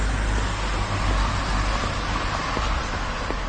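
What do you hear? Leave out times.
A road vehicle going past, its low rumble and tyre noise slowly fading away.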